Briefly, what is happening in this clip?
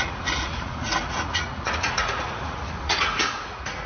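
Hands handling a kerosene heater's sheet-metal cabinet and wire guard grill.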